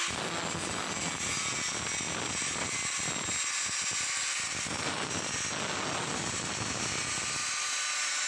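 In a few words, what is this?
angle grinder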